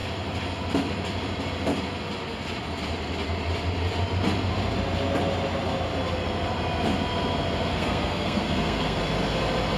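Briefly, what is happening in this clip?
Norfolk Southern diesel locomotives and freight cars rolling past close by: a deep engine rumble under steady wheel-on-rail noise, with a wavering high squeal from the wheels.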